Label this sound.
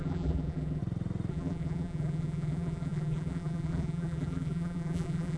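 scooter engine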